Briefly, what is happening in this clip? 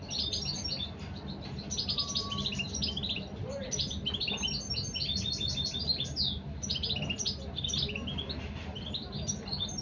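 European goldfinches twittering: runs of rapid, high chirps and buzzy trills in phrases with short pauses between them.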